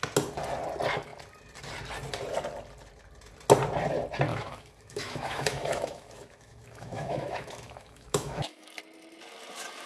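A spoon stirring and scraping thick chili garlic sauce that is simmering in oil in a cooking pot: repeated wet, sloshing strokes with clinks against the pot.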